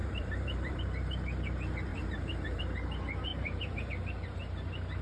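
Many small birds chirping in quick short notes, about four or five a second, over a steady low rumble of outdoor background noise.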